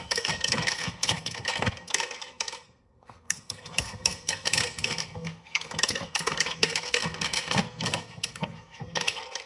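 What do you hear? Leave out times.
Plastic treat-dispensing wheel being spun by a small dog, with treats rattling and clattering inside the turning drum. It comes as dense runs of clicks in four long stretches with short pauses between.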